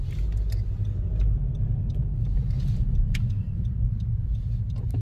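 A car driving along a city street, heard from inside the cabin: a steady low rumble of engine and road noise, with a few light clicks.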